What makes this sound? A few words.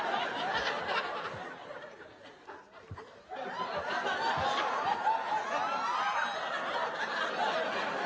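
audience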